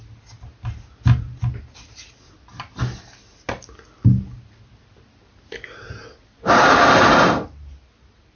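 Short knocks and clicks of hard plastic being handled as the battery is pulled off a cordless reciprocating saw whose motor has just burnt out. About six and a half seconds in comes a heavy breath out, lasting nearly a second, the loudest sound.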